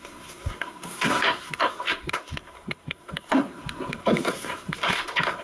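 Taps on a phone's touchscreen keyboard: a run of quick, irregular clicks, with louder rustling noises among them.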